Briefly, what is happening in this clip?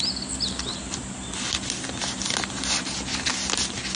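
A paper drawing and a plastic display sleeve being handled.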